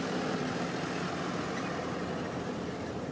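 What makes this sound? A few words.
vehicle engine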